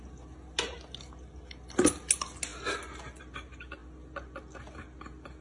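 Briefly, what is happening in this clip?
A dog's faint mouth sounds at a bowl of sparkling water: small irregular clicks and smacks.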